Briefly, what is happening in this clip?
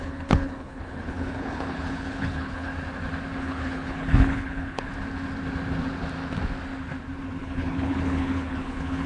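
Boat engine running steadily underway with an even hum, over the rush of water from the wake. A few sharp knocks cut through it.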